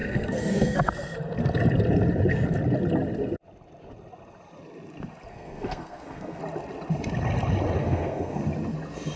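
Underwater scuba sound: regulator breathing and exhaled bubbles gurgling and rushing past the camera in uneven swells. The sound drops abruptly about three seconds in and then builds again.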